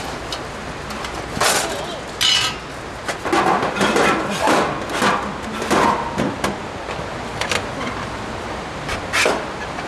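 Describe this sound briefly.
Metallic clanks and clatters of a folding steel firebox stove being unpacked and its panels fitted together.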